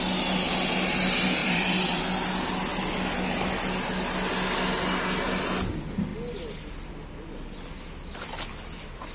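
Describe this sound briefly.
Pressure washer running steadily, its motor and pump humming under the hiss of the spray.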